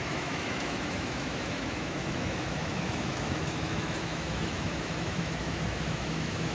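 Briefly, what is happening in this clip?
Heavy monsoon rain falling steadily as a dense hiss, mixed with traffic on a wet road.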